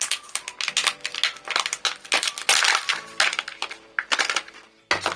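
Sealing foil being peeled off a Kinder Joy plastic egg: a dense run of crinkling and sharp crackles that stops about a second before the end.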